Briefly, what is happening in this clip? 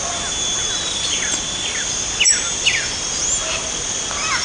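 Tropical forest ambience: a steady high insect drone with many short, falling chirps from birds scattered throughout, and a few sharp clicks that stand out as the loudest sounds.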